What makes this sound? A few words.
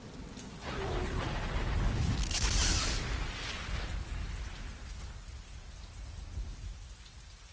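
rumble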